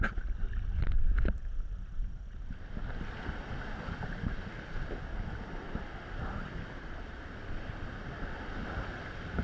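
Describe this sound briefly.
Sea water splashing and washing around a paddled sea kayak.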